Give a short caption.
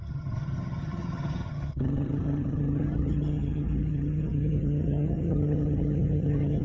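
Dirt bike engine revving up and down repeatedly as it is ridden around a dirt track.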